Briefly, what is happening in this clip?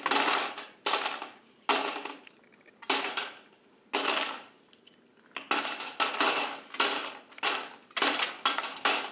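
Plastic K'NEX building pieces clattering as they are dropped by the handful into a plastic tub, in quick repeated bursts.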